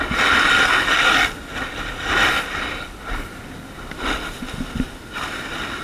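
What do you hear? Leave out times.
Edges scraping across hard, chopped-up piste snow through a run of turns. There are four scrapes.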